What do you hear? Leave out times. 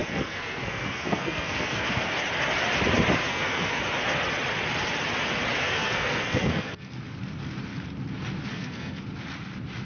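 Hurricane-force wind and driving rain rushing past a phone microphone, swelling in gusts.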